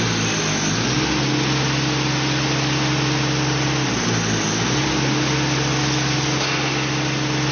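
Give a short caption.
Remote-controlled demolition machine running: a steady engine and hydraulic drone whose pitch dips briefly a few times. It is broken by three bursts of rapid hydraulic breaker hammering.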